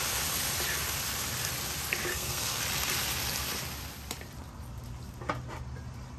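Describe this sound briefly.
Chicken pieces sizzling in hot oil on an iron sadj over a wood fire, with a wooden spatula stirring and knocking against the pan a few times.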